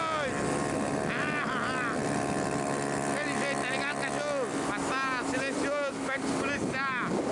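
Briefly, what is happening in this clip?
Yamaha Factor 150 motorcycle's single-cylinder engine running at high, steady revs as the bike holds about 127 km/h near its top speed.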